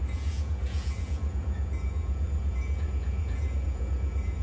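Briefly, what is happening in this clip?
A freight train's flatcars loaded with long rails rolling past with a steady low rumble.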